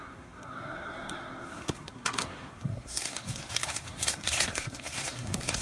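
Tissue paper crinkling and rustling as a graded card is unwrapped. It is faint at first and becomes dense, rapid crinkling about halfway through.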